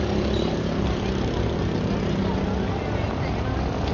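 Street traffic: a vehicle engine running steadily close by in slow-moving traffic, with voices of people on the street in the background.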